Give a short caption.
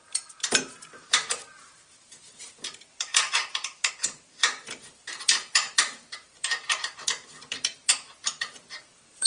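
Steel spanner and bolts clinking and knocking in irregular bursts as a stubborn caster-wheel mount is unbolted by hand.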